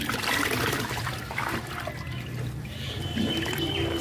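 Water splashing and trickling as a dense crowd of goldfish thrashes at the surface of a netted pond pen, in many small irregular splashes.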